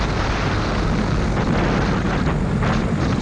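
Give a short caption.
Steady rush of wind on an outside-mounted camera, with the low drone of an amphibious Cessna 172's engine and propeller underneath, during the final approach and landing on a paved runway.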